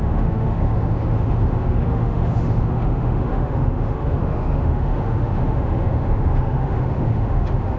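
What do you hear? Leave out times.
Vehicle engine and tyre noise heard from inside the cab while driving slowly: a steady low rumble.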